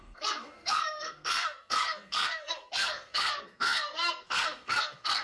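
Husky puppy barking: a steady run of short, high yappy barks, about two a second.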